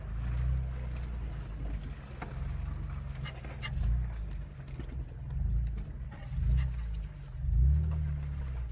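Jeep Wrangler's engine revving up and falling back several times as it crawls a rough dirt track in four-wheel drive, heard from inside the cab, with scattered clicks and knocks over the bumps.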